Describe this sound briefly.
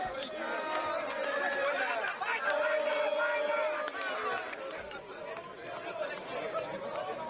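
A crowd of football spectators cheering and shouting to celebrate a goal, many voices overlapping.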